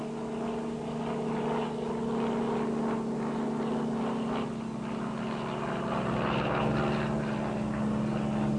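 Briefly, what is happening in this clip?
Propeller aircraft flying past.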